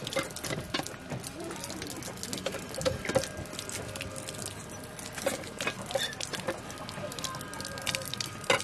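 Water from a cast-iron hand pump running out of the spout and splashing into a brick basin, with scattered small clicks.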